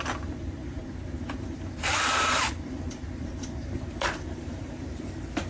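A power drill runs in one short, steady burst of about half a second, a couple of seconds in. Several sharp clicks of parts being handled come around it, the loudest about four seconds in.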